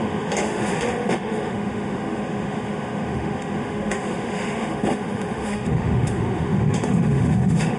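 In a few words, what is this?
soap shoes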